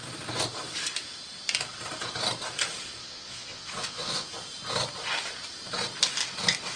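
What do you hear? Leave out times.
Scissors cutting through fabric along a pinned pattern.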